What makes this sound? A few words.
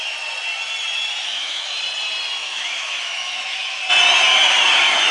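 crowd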